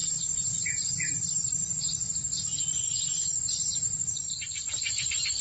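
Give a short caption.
Insects, crickets or similar, trilling in one steady, high, continuous chorus.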